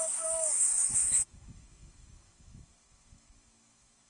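A person's voice over a loud, bright hiss for about a second and a half, cut off abruptly; after it come only faint low rumbling bumps that die away into quiet hiss.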